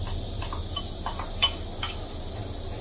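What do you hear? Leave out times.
Eating sounds: light clicks and clinks of wooden chopsticks against a porcelain rice bowl, scattered irregularly.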